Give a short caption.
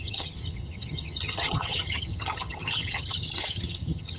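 Water sloshing and splashing in a muddy drainage ditch, with irregular knocks and scrapes from a hand blade as the channel is cleared.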